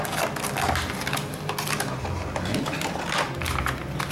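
Clear plastic blister tray crinkling and clicking in irregular crackles as it is handled and pulled open to free an action figure.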